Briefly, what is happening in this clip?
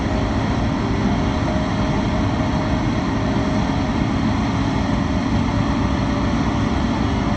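Case IH combine's diesel engine running steadily at working speed while its unloading auger empties wheat into a grain truck: a constant, unbroken mechanical drone.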